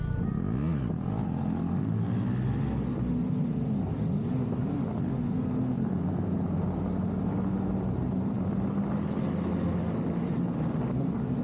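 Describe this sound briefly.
Vehicle engine running steadily while under way, its pitch drifting gently up and down.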